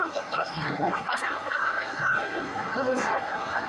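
Women talking over breakfast: continuous conversational speech at the table, which the speech recogniser did not write down.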